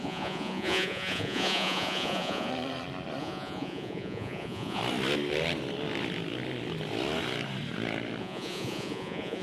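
Several motocross dirt bike engines revving hard as the bikes pass one after another, the pitch repeatedly climbing and dropping with throttle and gear changes.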